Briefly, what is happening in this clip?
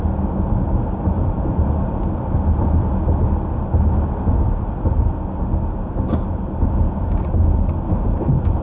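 Steady low rumble of a car's engine and road noise heard from inside the cabin.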